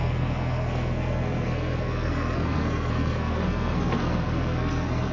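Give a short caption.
JCB 3DX backhoe loader's Kirloskar diesel engine running steadily.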